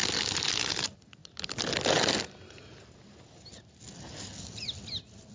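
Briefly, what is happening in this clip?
Clear plastic wrapping crinkling and rustling as it is pulled open and peeled off a piece of jewellery, with a last short rustle after a brief pause.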